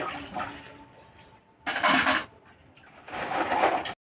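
Hands peeling boiled taro over stainless steel bowls: three short bursts of rubbing and clinking against the steel, the sharpest about two seconds in, followed by a faint ring from the bowl.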